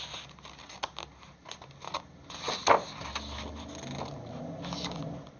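A page of a paperback picture book being turned by hand: soft paper rustling with a few light clicks as the sheet is lifted, swept over and laid flat, a sharper stroke about three seconds in and another near the end.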